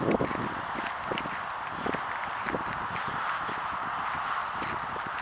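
Footsteps crunching on a gravel path, uneven strokes about every half second, over a steady rush of wind.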